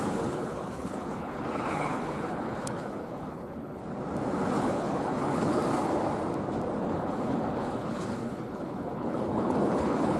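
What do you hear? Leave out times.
Steady, dense mechanical noise of engines and traffic, swelling and fading a little, with no single source standing out.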